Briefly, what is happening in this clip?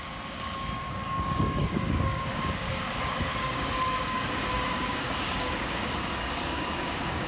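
Freight train hauling double-stack container wagons.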